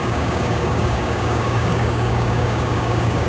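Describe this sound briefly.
Steady electrical hum and running noise inside the driver's cab of Tobu 8000-series electric train set 8111, standing at a platform, with a low drone and faint steady higher tones.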